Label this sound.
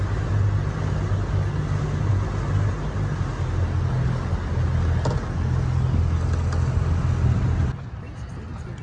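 boat engine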